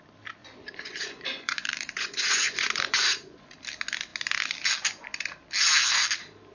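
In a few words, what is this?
wind-up toy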